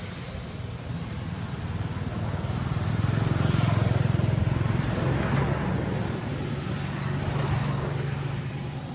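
A motor vehicle's engine running nearby with a steady low hum. It grows louder from about two and a half seconds in, then eases off.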